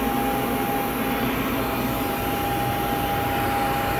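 Steady mechanical hum and hiss with a thin, even whine held throughout, the background running noise of shop machinery at rest between cuts.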